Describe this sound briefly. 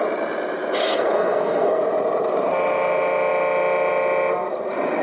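Radio-controlled model heavy trucks driving, with a steady engine drone throughout.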